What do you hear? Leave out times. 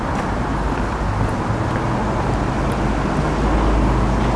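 A vehicle passing on the street.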